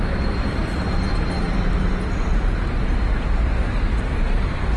Sichuan Road, Shanghai - walking in the Street
walking in the Street, Binaural recordings, Zoom H6+ Soundman OKM II
Huangpu, Shanghai, China, 2 December